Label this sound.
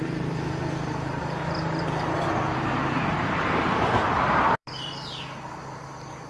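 insects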